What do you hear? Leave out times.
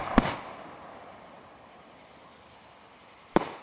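Aerial firework shells bursting.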